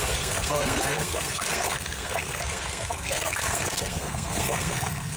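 Shallow lake water lapping and sloshing around a hand and a largemouth bass held in the shallows for release, with small scattered splashes and one sharper splash about one and a half seconds in.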